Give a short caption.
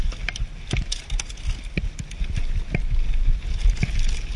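Radon Slide Carbon enduro mountain bike descending a dirt trail at speed: a steady low rumble of tyres on the ground, broken by frequent sharp clicks and clatters as the bike is jolted over bumps.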